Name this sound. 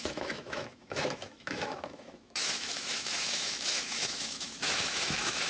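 plastic bag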